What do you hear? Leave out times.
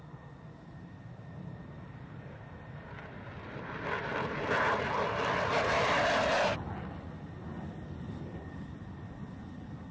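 F-16 Fighting Falcon jet engine noise during takeoff and climb-out.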